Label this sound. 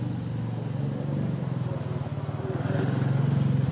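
vehicle engine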